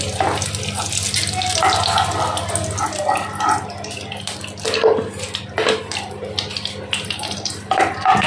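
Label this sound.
frying ghee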